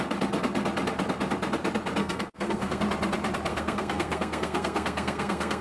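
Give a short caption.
Steam traction engine working under load as it pulls a plow, its exhaust beating in a rapid, even rhythm.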